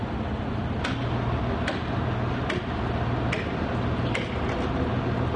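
Five evenly spaced hammer blows, a little under a second apart, over the steady running of a vehicle engine.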